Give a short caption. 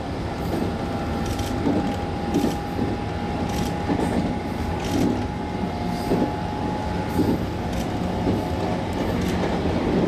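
Running noise of a 221 series electric train at speed, heard from on board.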